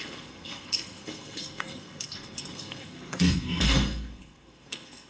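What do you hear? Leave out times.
A wooden door being opened by its handle.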